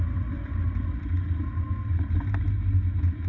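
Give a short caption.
Steady wind buffeting and rumble on a GoPro mounted on a moving golf cart, mixed with the cart's running noise and scattered clicks and rattles.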